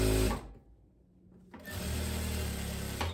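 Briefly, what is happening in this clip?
Industrial single-needle sewing machine (Jack) stitching in two short runs.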